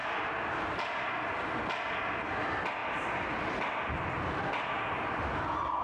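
Ice-arena crowd noise during a ringette game, with six sharp knocks at an even beat of about one a second that stop about four and a half seconds in.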